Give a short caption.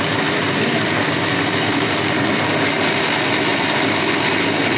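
Electric kitchen mixer grinder running at full speed: a loud, steady motor whir with the blades grinding.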